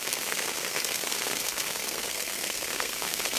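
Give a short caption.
Steady rain: an even wash of many small raindrops that does not change or break.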